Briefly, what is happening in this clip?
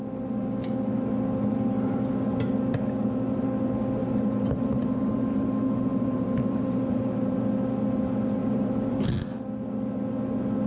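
MIG welder striking short tack welds on a sheet-steel motorcycle seat pan. Five brief bursts of arc.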